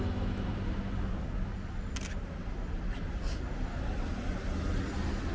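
City street traffic: cars driving past on the road, a steady rumble of engines and tyres. Two short sharp noises come about two and three and a half seconds in.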